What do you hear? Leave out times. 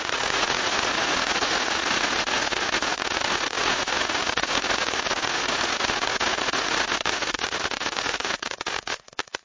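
Shogun 'Tailgate Party' 500-gram firework fountain spraying, a steady hiss thick with crackling pops.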